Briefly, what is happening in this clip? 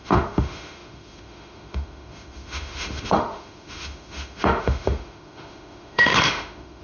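Large cleaver chopping down through watermelon rind into a plastic cutting board.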